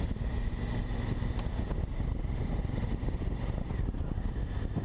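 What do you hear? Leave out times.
Honda Africa Twin motorcycle engine running steadily while riding along a dirt road, heard from a helmet chin-mounted camera.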